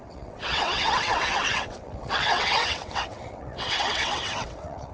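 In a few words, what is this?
fishing reel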